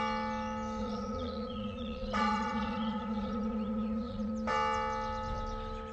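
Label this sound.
bell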